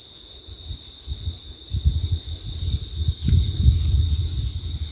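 Wind buffeting and road rumble from a moving vehicle on a highway, rising and falling unevenly. A steady high chirping hum sits over it the whole time.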